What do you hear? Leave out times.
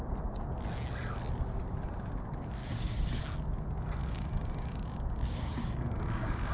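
Wind buffeting the microphone over water lapping against a plastic kayak hull, with scattered clicks and creaks from the kayak's gear.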